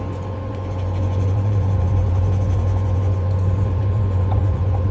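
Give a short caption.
Watercolour pencil scratching lightly on sketchbook paper in short colouring strokes, over a steady low hum.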